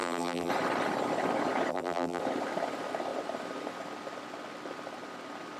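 Rheem single-stage heat pump outdoor unit running: the rush of its top-discharge condenser fan over a steady hum, growing fainter toward the end.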